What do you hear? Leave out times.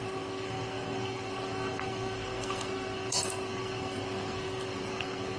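Cutting pliers clicking against the metal contact points on an LED bulb's cap.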